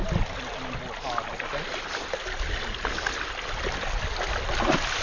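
Sea water rushing along the hull of a sailing yacht under way, rising to a louder wash near the end.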